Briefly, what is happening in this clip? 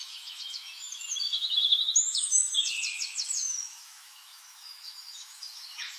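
Songbirds singing.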